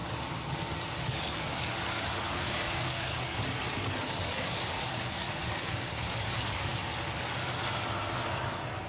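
Sound-fitted OO gauge model diesel train running past: a steady diesel engine hum from its onboard sound decoder, with the running noise of its wheels on the track growing as the coaches pass close and dying away near the end.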